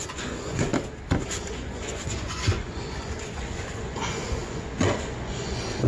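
Stiff plastic sheet being handled and pressed into a truck's wheel well: a handful of short, sharp knocks and taps as it flexes and bumps against the frame, loudest about half a second in and again about five seconds in.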